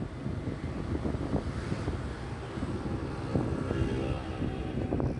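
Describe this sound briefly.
Wind buffeting a helmet-mounted phone microphone on a moving motorcycle, over the steady running of the motorcycle's engine.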